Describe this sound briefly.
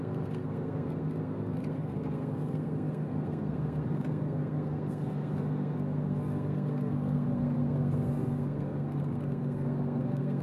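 A car driving along a paved road, with a steady engine hum and tyre noise.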